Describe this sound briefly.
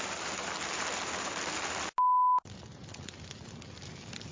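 Steady hiss of rain falling on the ground.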